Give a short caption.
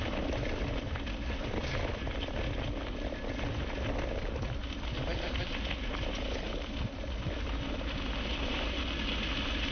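Steady rush of wind buffeting a handlebar-mounted microphone, mixed with the rolling noise of wheels on a gravel road at speed.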